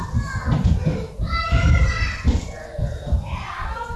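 Indistinct voices talking, a child's voice among them, over frequent low bumps and thumps.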